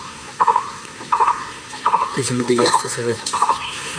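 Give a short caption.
A bird calling over and over.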